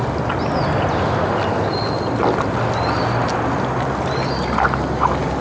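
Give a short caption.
Wild boar piglets rooting and moving about in forest litter: scattered sharp snaps and crackles of twigs and leaves. Small birds chirp in short high notes throughout, over a steady low hum.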